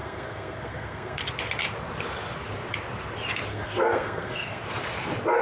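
Light clicks of small metal carburetor parts being handled over a metal tray, then two short, louder sounds, one about four seconds in and one near the end.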